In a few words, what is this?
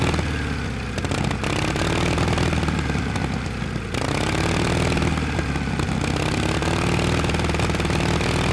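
motorcycle engine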